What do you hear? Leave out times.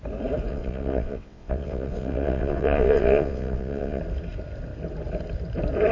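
RC rock crawler's electric motor and gear train whining as it crawls over pine needles and leaf litter, in several throttle bursts with short pauses, the pitch wavering up and down with throttle and load.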